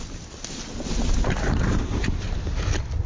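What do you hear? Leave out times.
Wind rumbling on the microphone.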